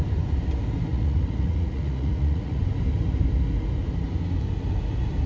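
Steady low rumble of road and wind noise from a car driving down a mountain road, heard from inside the car.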